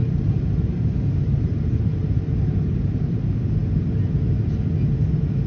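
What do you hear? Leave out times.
Steady low rumble of a Ryanair Boeing 737 in flight, heard inside the cabin from a window seat over the wing: engine noise and airflow at an even level throughout.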